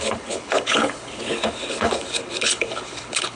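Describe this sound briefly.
Hand disassembly of an old Hitachi Koki electric polisher: a screwdriver and small screws clicking, scraping and knocking against the tool's metal housing and the wooden tabletop. Irregular taps and clicks.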